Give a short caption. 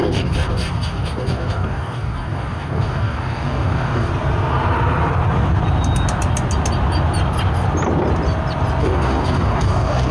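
Wire dog crate rattling and clanking as a young pit bull moves around inside it, with a few sharp knocks.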